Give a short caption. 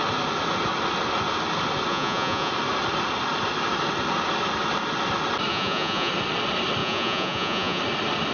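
Coil-jet alcohol stove burning at full output, its pressurised vapour jets giving a loud, steady rushing hiss.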